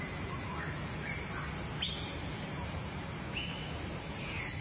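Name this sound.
insects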